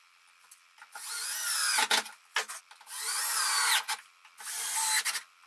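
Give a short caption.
Several short bursts of a power tool.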